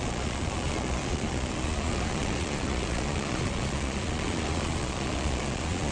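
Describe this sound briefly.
Loud, steady roar of Niagara's Bridal Veil Falls crashing onto the rocks at close range, with churning spray and white water.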